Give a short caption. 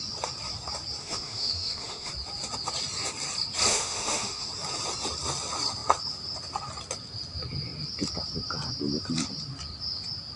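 Insects drone steadily at a high pitch. Scattered soft clicks and rustles come from dry bamboo leaves and sticks being handled.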